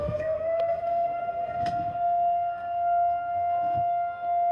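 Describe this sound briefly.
Volunteer fire department alert siren winding up.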